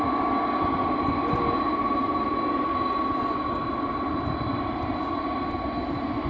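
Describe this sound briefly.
McDonnell Douglas KDC-10 tanker's three General Electric CF6 turbofans running at low taxi power.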